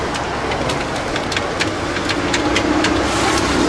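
Steady rumble of street traffic heard from inside a telephone box, with a string of short, sharp clicks at uneven intervals through the middle.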